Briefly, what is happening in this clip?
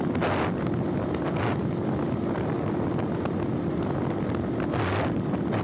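Motorcycle riding along a rough dirt road: its engine runs under heavy wind buffeting on the microphone, with sharp knocks from bumps in the road.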